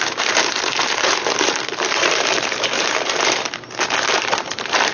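Clear plastic bag crinkling and crackling as it is handled and worked open, a dense run of small crackles with a short lull nearly four seconds in.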